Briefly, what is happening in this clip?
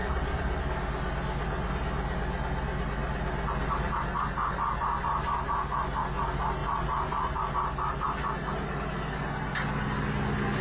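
Fishing boat's engine running steadily.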